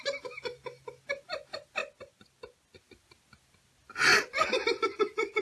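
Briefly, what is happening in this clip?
Uncontrollable human laughter in three long bouts of rapid, pulsed 'ha-ha-ha'.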